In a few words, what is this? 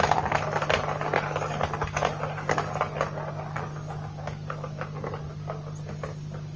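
cat toy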